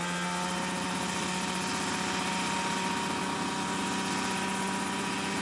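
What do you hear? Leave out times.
Mosquito ultralight helicopter running up.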